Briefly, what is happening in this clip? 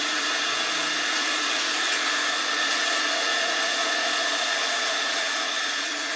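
Wood lathe motor running steadily with a constant hum while a paper towel buffs friction polish onto the spinning wooden bowl.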